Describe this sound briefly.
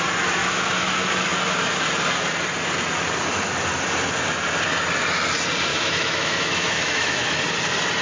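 Maxxi Bimo Xtreme 2.0 L rice combine harvester running under load while harvesting: a loud, steady engine drone mixed with the noise of its cutting and threshing machinery.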